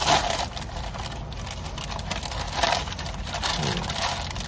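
Paper burger wrapper crinkling as it is pulled open around a cheeseburger: a loud crinkle at the start, another about three seconds in, and softer rustling between.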